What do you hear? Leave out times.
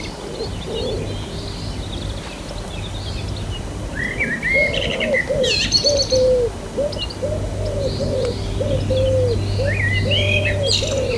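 Several birds singing and calling faintly.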